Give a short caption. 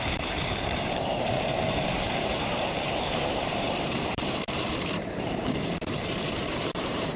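Bowl gouge cutting the inside of a spinning ash bowl on a wood lathe: a continuous hissing rasp of shavings being cut, swelling and easing as the tool is swept through the wood.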